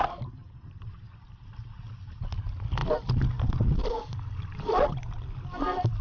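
Muffled underwater sound picked up by a phone's microphone sealed inside a condom: a steady low rumble with short bursts of gurgling and bubbling several times.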